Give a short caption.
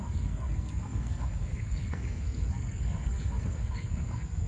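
Birds calling.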